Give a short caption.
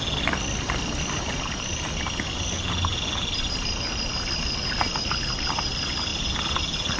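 Night insects calling in a steady repeating pattern.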